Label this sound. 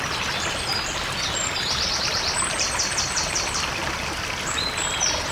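stream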